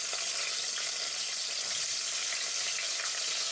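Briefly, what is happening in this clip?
Sliced hot dogs sizzling in hot oil in an aluminium pot, a steady frying hiss with faint small ticks.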